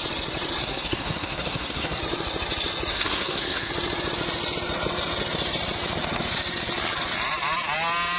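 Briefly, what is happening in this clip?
Homemade engine-driven circular sawmill running continuously, its blade ripping through teak logs over the engine's steady pulsing.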